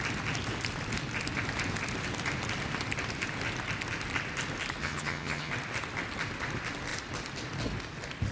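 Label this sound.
applause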